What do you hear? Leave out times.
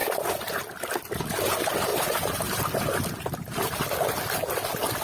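Water splashing and sloshing in a basin of soapy water as a hand scrubs a toy vigorously under the surface. A few faint taps come first.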